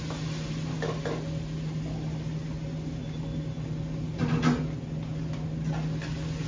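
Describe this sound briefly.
Browned pasta and onion sizzling in a stainless steel pot while tomato purée is scraped in from a small container and stirred with a spoon. The spoon scrapes and taps against the pot.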